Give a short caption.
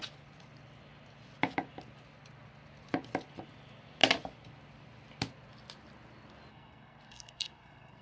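Fillet knife cutting through buffalo fish rib bones on a metal table.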